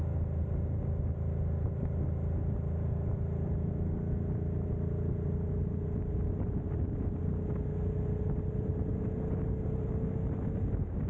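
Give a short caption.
Ducati Multistrada 1260's V-twin engine running under way.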